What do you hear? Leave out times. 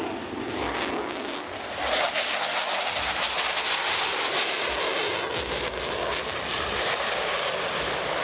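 Twin turbofan engines of a two-seat Boeing F/A-18D Hornet fighter at high power with afterburners lit as it flies past. The jet noise swells and fades in several sweeps.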